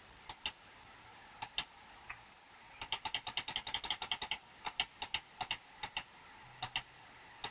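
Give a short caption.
Computer mouse button clicking.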